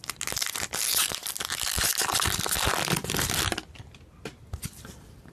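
Foil wrapper of an Upper Deck hockey card pack being torn open and crinkled by hand, a loud rustling tear lasting about three and a half seconds.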